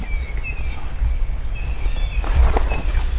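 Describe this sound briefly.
Insects, crickets or katydids, keep up a steady high buzz over a low rumble.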